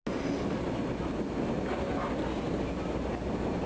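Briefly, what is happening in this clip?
Steady rumble and roar of a passenger train running, heard from inside a passenger car.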